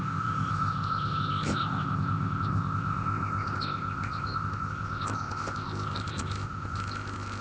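Steady, even drone of a Brood X periodical cicada chorus, with a few bird chirps and some brief clicks over it.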